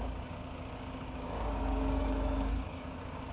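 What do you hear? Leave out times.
Truck engine running while its truck-mounted hydraulic crane lifts and swings a load of cut hedge.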